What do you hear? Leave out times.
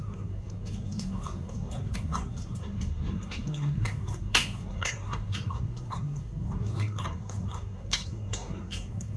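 Close-miked chewing and biting of food.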